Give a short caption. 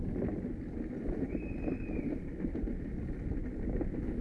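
Onboard a gravity-powered soapbox cart rolling downhill with no engine: wind buffeting the microphone over a steady rumble of the wheels on the asphalt.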